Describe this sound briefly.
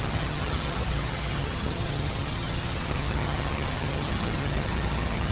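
Wind buffeting the microphone in uneven low gusts over a steady rushing roar.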